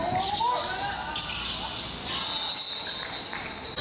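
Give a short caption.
Basketball dribbled on a hardwood gym floor during live play, with short squeaks of sneakers on the court and voices echoing in a large gym.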